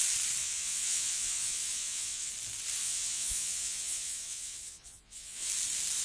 mp sand
Fine sand trickling to the ground
sand, table, pile